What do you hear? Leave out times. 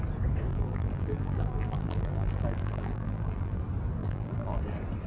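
Outdoor waterfront ambience: a steady low rumble of wind on the microphone.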